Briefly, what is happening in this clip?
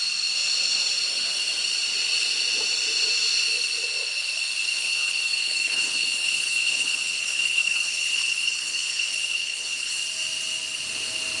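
F-16 jet fighter taxiing at low thrust: its engine gives a steady, shrill whine of several high tones over a rush of jet noise.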